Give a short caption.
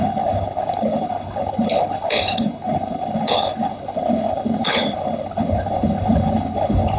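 Scattered sharp clinks against a glass bowl, about nine in all.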